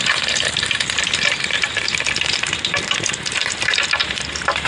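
Hot oil sizzling and crackling in a wide aluminium pan after deep-frying masala-coated fish steaks, with a steady hiss and a few sharper pops.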